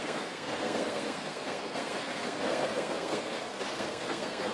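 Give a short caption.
Heavy rain downpour with strong wind through tree foliage.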